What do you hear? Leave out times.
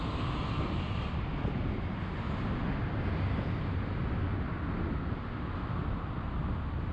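Steady road traffic noise, a continuous rumble of vehicles on a busy road.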